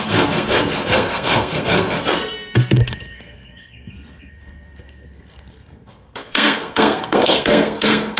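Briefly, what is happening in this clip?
Timber being hand-worked.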